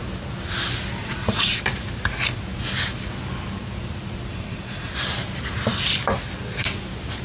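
Tarot cards handled in a flip-through: two clusters of soft swishes as cards slide against each other, each ending in light sharp clicks as a card is laid down on the pile.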